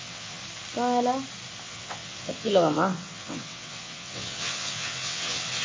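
A tomato and mustard-paste curry sizzling in an iron kadai, with a spatula stirring and scraping through it from about halfway, when the sizzle grows louder and fills with small clicks. Two short voice-like calls sound about one and three seconds in.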